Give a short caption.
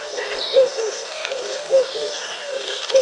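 Wild birds calling and chirping.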